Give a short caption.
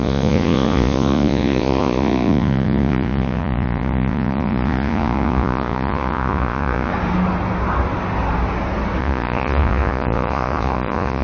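City road traffic: car engines and tyre noise in a steady, continuous wash.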